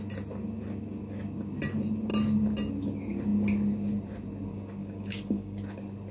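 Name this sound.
cutlery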